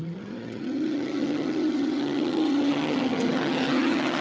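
A side-by-side UTV's engine revs hard as it races up a dirt track and passes close by. The pitch climbs at first, then holds high with a brief dip about three seconds in. A hiss of flung dirt and gravel grows to its loudest as the vehicle goes past, near the end.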